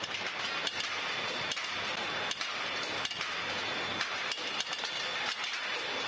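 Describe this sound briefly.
A hot-rolling mill for D40 steel balls is running as red-hot bar stock is fed into its skew rolls.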